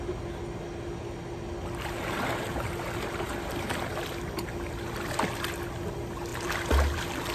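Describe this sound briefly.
Swimming-pool water lapping and splashing as a swimmer moves underwater, over a steady faint hum.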